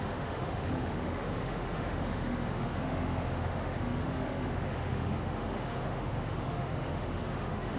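Steady low outdoor rumble with no distinct events, and a few faint short tones now and then.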